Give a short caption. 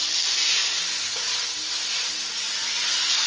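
Beef steaks searing in hot rendered beef fat, sizzling steadily; the sizzle starts suddenly just as the meat goes into the pot.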